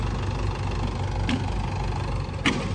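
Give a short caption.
Diesel engines of a farm tractor and a backhoe loader running under load.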